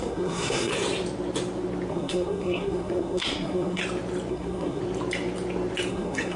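Close-up chewing of sauce-coated rotisserie chicken: scattered wet mouth smacks and clicks, one sharper click about halfway through, over a faint steady hum.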